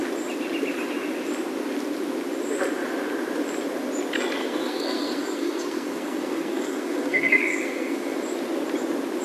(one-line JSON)
{"title": "Mikisew Provincial Park, Ontario, Canada - Beaver pond ambience", "date": "2016-07-20 20:30:00", "description": "Pond ambience including several beaver tail warning slaps. Frogs interject. A sawyer beetle larva is chewing away on a log nearby. Telinga stereo parabolic microphone with Tascam DR-680mkII recorder.", "latitude": "45.82", "longitude": "-79.52", "altitude": "369", "timezone": "America/Toronto"}